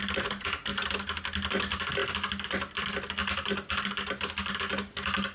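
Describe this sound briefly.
Fast touch-typing on an Ajazz K870T mechanical keyboard with clicky blue switches: a dense, continuous clatter of key clicks at about 97 words per minute, broken by a few brief pauses.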